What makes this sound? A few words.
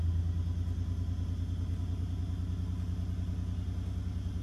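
car engine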